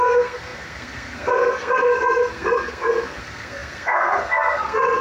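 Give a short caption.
A dog barking and yipping in high, pitched calls, coming in four bunches with short quiet gaps between.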